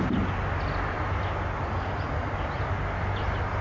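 Steady outdoor background rumble beside a railway line, with a sharp double knock just after the start and faint high chirps scattered through.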